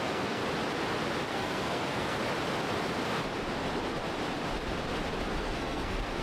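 Swollen waterfall, muddy brown floodwater pouring down over rocks: a loud, steady rush of water.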